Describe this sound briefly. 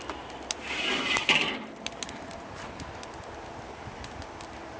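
Lit charcoal in a Weber kettle grill giving a low steady hiss with a few sharp ticks and crackles.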